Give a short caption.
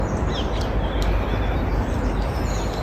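Open-air ambience.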